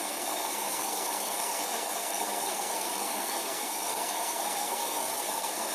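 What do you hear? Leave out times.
Hoover Optima washing machine taking in water during its load-sensing phase.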